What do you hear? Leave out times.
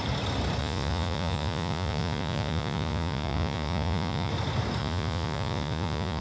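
A four-car train of KiHa 40 and KiHa 150 diesel railcars approaching and running past.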